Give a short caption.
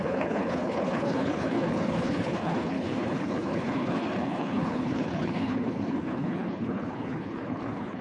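A Renfe UT-440 electric multiple unit passing close by on its rails.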